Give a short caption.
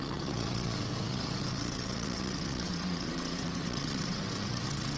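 Troy-Bilt Storm 2410 snow blower's single-cylinder four-stroke engine running steadily, shortly after a cold start.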